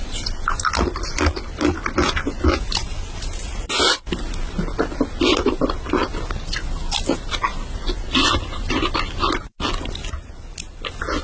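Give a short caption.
Close-miked mouth sounds of a person eating strawberry cake: irregular bites and wet, crunchy chewing in clusters, with short pauses, over a faint steady low hum.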